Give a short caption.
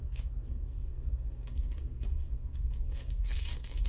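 Stiff Topps Chrome Formula 1 trading cards being handled.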